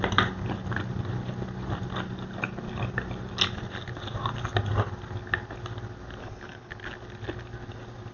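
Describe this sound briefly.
Close-miked chewing of Bicol Express, pork stewed in spicy coconut milk, eaten with rice.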